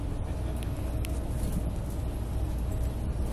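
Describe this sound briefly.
Inside a moving city bus: steady low rumble of the engine and road noise, slowly growing louder.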